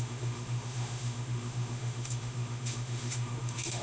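Eating sounds: a few soft clicks and mouth noises from a spoon and fork on a plate of noodles and from chewing, mostly in the second half, the loudest near the end. Under them runs a steady low hum with a fast regular pulse.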